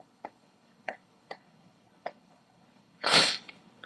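A few faint, separate clicks while an equation is handwritten on screen with a stylus, then a short breath drawn in near the end.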